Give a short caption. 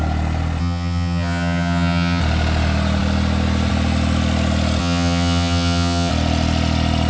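Farm tractor's diesel engine running steadily at constant speed as the tractor circles.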